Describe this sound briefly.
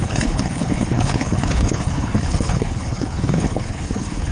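Scorpa 250 two-stroke trial motorcycle running at low speed over rocks and leaf litter, heard from on board, with frequent knocks and clatter from the tyres and chassis on stones.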